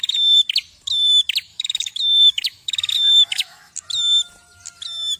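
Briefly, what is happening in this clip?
Prenjak (a small prinia-type songbird) calling loudly.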